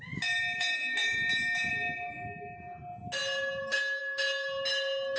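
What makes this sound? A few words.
temple bell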